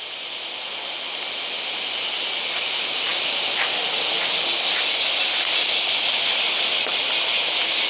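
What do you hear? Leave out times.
Chorus of cicadas.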